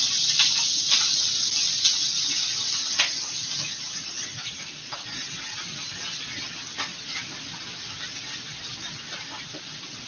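Broccoli rabe sizzling in hot garlic oil in a frying pan, with scattered small pops and crackles. The sizzle is loudest as the greens go in and fades steadily.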